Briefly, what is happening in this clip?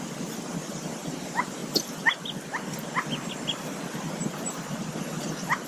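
Newly hatched mallard ducklings peeping under the brooding hen: short, high peeps, scattered.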